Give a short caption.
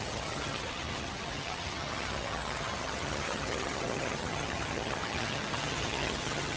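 Heavy surf churning and breaking over rocks: a steady rush of white water.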